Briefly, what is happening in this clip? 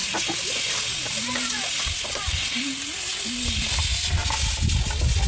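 Steady sizzle of food frying in a pan, with scattered small crackles and a few short low calls in the background.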